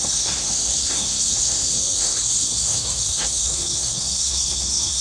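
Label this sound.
cicada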